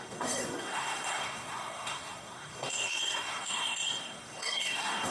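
Tableware clinking on a tabletop: a run of sharp, ringing clinks about two and a half seconds in and a few more near the end.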